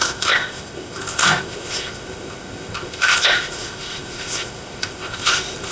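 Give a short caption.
Kitchen knife slicing an onion into thin slices on a cutting board.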